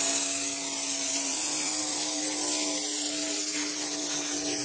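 Handheld electric foam sprayer running, its small motor whining steadily over the hiss of pre-wash foam spraying onto a car wheel. The motor pitch steps up slightly about one and a half seconds in.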